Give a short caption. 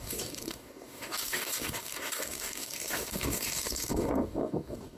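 Crushed-stone ballast trickling and rattling out of the open doors of a G-scale model hopper car onto the track, in irregular bursts.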